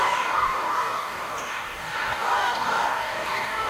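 Gymnasium ambience during a stoppage in play: faint, distant voices of players and spectators carrying in the hall.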